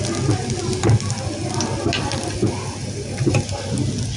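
Hot oil sizzling in a pan around fried stuffed bitter gourds, with a few sharp clicks and knocks of the spoon against the pan and plate as the gourds are lifted out.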